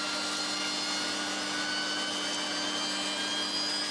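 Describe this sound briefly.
Samsung WF8804RPA front-loading washing machine in its final interim spin, its 800 rpm spin speeding up: a motor whine rising slowly in pitch over a steady hum and getting louder.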